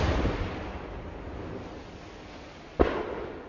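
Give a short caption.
Aerial firework shells exploding.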